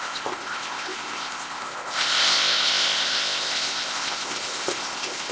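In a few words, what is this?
frying fish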